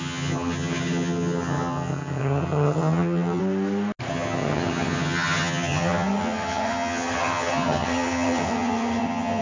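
Rally car engines at full throttle, pitch climbing steadily as they accelerate. The sound cuts off abruptly about four seconds in, then a second pass follows: the engine dips, climbs again and holds at high revs through the rest.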